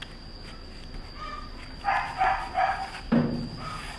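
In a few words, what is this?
dog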